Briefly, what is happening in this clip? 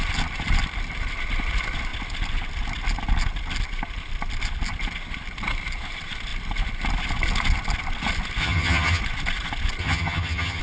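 Downhill mountain bike riding fast over a dirt and rocky singletrack: wind rushing over the microphone, with tyres on the loose ground and a steady patter of small knocks and rattles from the bike.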